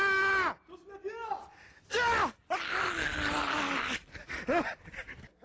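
A man screaming as he jumps from an 11 m mock parachute-training tower: a long, steady, high-pitched yell that breaks off just under a second in. Then a short falling cry and a loud, harsh, raspy shout of about a second and a half, followed by a few short cries.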